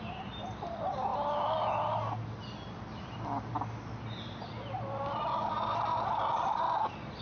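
Chickens calling: two long, drawn-out calls of about two seconds each, the first about half a second in and the second about four and a half seconds in, over a steady low hum.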